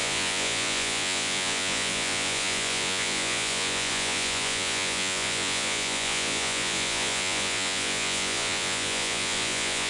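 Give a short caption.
Steady rain falling, an even hiss that holds at one level throughout, with no thunder.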